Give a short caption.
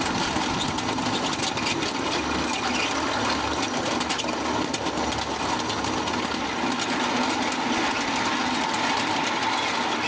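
Small engine of a ridable miniature-railway locomotive running steadily as the train rolls along the track, with scattered clicks and rattles from the wheels and rails.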